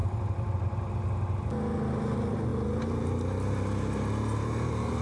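Can-Am Renegade 1000R quad's V-twin engine running. Its note changes about two seconds in and then climbs steadily as the quad pulls away.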